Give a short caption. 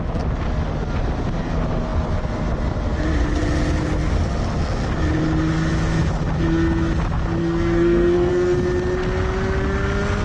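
Yamaha two-stroke twin motorcycle engine running at speed, its pitch climbing under acceleration and dropping back several times as the rider shifts and eases off. Heavy wind buffeting on the microphone from the windscreen runs under it.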